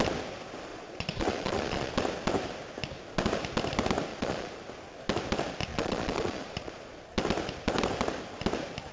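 Fireworks display: dense crackling and sharp bangs as comets rise and burst, coming in fresh volleys about every two seconds.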